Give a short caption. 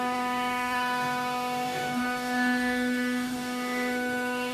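CNC router spindle routing grooves into a solid wood panel: a steady whine over a strong hum, holding one pitch as the bit cuts.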